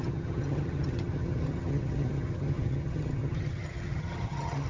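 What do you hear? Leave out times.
Steady, loud low rumble of a car driving at speed on a motorway, heard from inside the car.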